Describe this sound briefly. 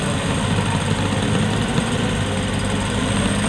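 Off-road 4x4's engine running steadily while the vehicle is winched up a muddy trail.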